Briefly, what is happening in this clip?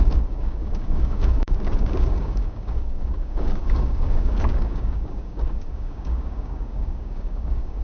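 Car being driven: a steady low road-and-engine rumble.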